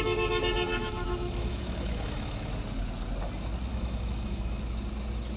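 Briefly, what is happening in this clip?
Doosan crawler excavator's diesel engine running steadily under load as it digs and swings.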